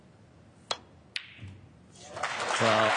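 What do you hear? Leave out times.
Snooker cue tip striking the cue ball with a sharp click.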